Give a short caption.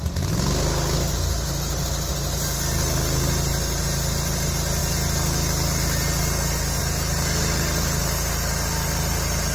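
Gas engine of a Norwood HD36v2 portable bandsaw mill running steadily at lower speed.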